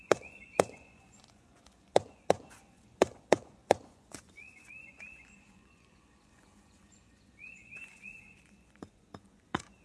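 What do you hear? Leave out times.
Rubber mallet tapping concrete pavers down into the sand bed to seat them: sharp knocks in two quick runs of several blows each.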